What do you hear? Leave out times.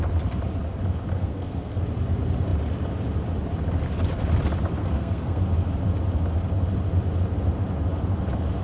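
Steady road and tyre noise on a wet road inside a moving Land Rover Discovery Sport's cabin, with occasional faint knocks and rattles from the rear pillar trim, which the owner takes for cheap trim flexing.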